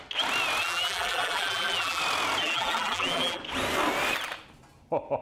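Flex brushless hammer drill in turbo mode boring into a wooden board. It gives a short burst, then runs steadily for about three seconds with a wavering whine, then a last short burst. A quick run of clicks follows near the end.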